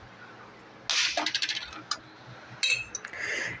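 Short clicks and light knocks of a tahini jar and its plastic screw lid being handled: a cluster about a second in, then a few single clicks.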